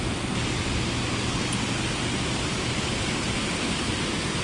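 Steady rush of turbulent tailwater below a hydroelectric dam with its generators running, along with a small waterfall pouring over a rock ledge, and a steady low hum underneath.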